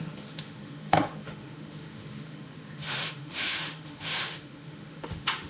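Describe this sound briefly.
Long thin wooden rolling pin working a thin sheet of dough on a wooden board.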